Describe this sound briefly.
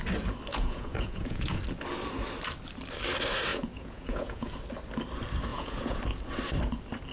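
Close-miked mukbang eating: a person chewing and biting food, with many irregular wet mouth clicks and crunches.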